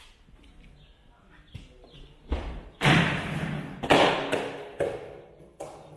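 A skateboard being ridden at a metal-framed skate box: a low thump about two and a half seconds in, then two loud scraping, rolling stretches a second apart, each starting sharply and fading, then a few lighter clacks of the board.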